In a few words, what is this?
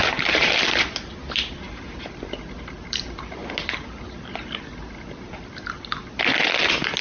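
plastic bag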